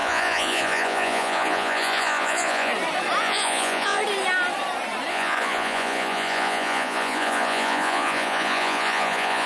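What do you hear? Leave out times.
A large crowd of many voices talking and shouting at once.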